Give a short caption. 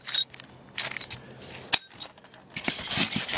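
Plastic bag crinkling around a metal spark plug tool that clinks as it is handled.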